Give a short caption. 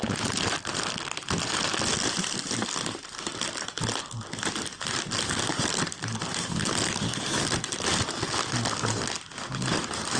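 Packaging crinkling and rustling with rapid irregular crackles as a boxed chocolate Easter egg is unwrapped, its box and wrapping handled and pulled open.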